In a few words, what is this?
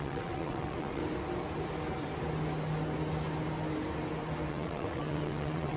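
subway train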